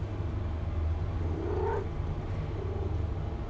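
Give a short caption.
Domestic cat purring right against the microphone while being stroked, a steady low rumble.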